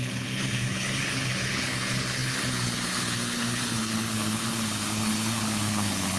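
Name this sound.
truck engine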